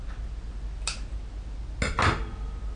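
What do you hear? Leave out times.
Light knocks and clicks of small objects being handled on a hard tabletop.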